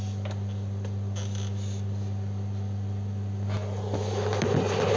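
A steady low electrical hum with a few faint clicks. In the last second and a half a hiss rises and two quick knocks sound.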